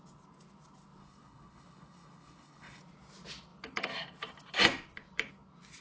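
Live center being fitted into a mini lathe's tailstock quill: metal scraping and rubbing, with one sharp metallic knock about four and a half seconds in as it seats in the taper, then a couple of lighter clicks.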